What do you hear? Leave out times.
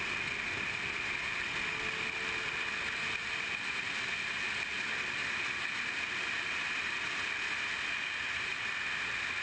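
Sport motorcycle ridden at speed, heard from a helmet-mounted camera: a steady, loud rush of wind noise with the engine underneath, its note shifting slightly up and down.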